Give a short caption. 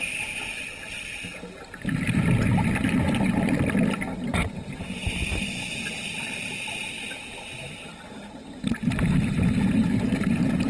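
Scuba diver breathing through a regulator underwater, heard through the camera's dive housing.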